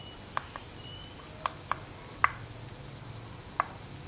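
Small push buttons on an MX-17 Bluetooth alarm clock clicking as the alarm hour is stepped up: about six light, sharp clicks at uneven intervals.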